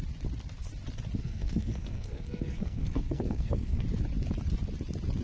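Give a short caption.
Wind buffeting the microphone.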